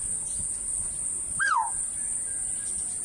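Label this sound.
bird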